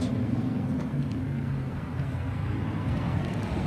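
A low, steady background rumble with a faint hum in it, holding level throughout.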